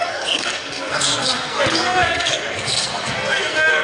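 Live basketball game sound: a basketball bouncing on the hardwood court, with the murmur of the arena crowd.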